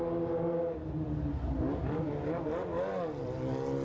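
Vehicle engine running in slow road traffic, its pitch holding steady and then rising and falling as it revs.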